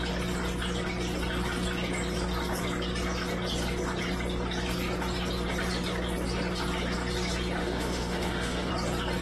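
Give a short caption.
Aquarium filter running: a steady trickle and splash of water churning the tank's surface, with a low steady hum underneath.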